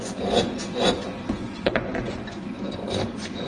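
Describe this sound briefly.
Hand chisel scraping and chipping Ogatsu slate as an inkstone's well is carved.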